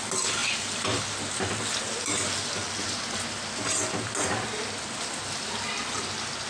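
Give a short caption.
Drumstick pieces and onions sizzling in oil in a kadai while a metal spatula stirs in ginger-garlic paste, scraping and clicking against the pan at irregular moments.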